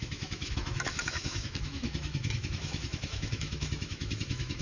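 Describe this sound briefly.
Slurping and chewing of instant noodles and soup eaten with chopsticks.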